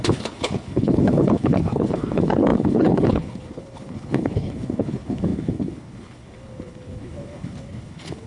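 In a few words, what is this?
speech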